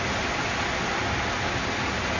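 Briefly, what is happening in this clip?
Many small fountain jets splashing into a shallow pool: a steady hiss of falling spray.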